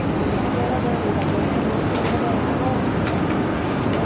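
Steady outdoor background noise with faint, distant voices and a few light clicks.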